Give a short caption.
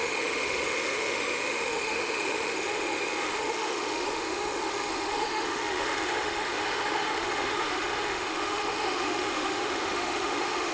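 Scale RC Lama helicopter's sound module playing a steady, high turbine whine over the rush of the spinning main rotor as the model lifts a slung hay bale and flies. The model is electrically driven by a Kontronik Pyro 750 motor, so the turbine whine is a simulated sound.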